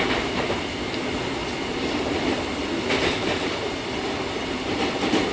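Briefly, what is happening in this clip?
JR 415 series 100-subseries electric multiple unit running at speed, heard from inside the car: a steady rumble and motor drone.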